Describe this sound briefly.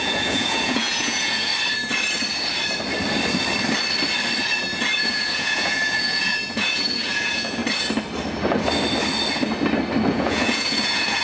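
Rajdhani Express coaches rolling past at close range, their wheels squealing in several steady high tones that fade and return, over the continuous rumble of wheels on the rails with occasional clacks.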